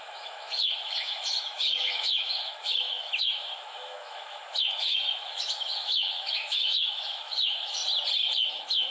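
Birds chirping, short high calls coming in quick irregular runs over a steady background ambience. The chirping cuts off suddenly near the end, replaced by a lower, duller ambience.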